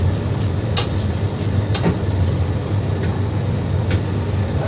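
A few sharp clicks, the loudest about a second in and another about two seconds in, over a steady low hum of room noise.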